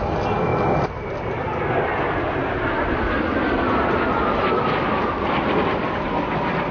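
Jet noise from the Blue Impulse team's Kawasaki T-4 jet trainers flying overhead in formation, a steady rushing sound with a whine that slowly falls in pitch as the jets move away. The sound changes abruptly about a second in.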